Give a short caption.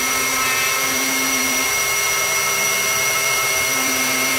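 CNC vertical mill's spindle running an end mill through a part clamped in a vise: a steady machining whine with several high tones.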